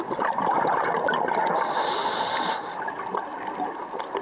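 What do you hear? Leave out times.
Scuba regulator breathing recorded underwater.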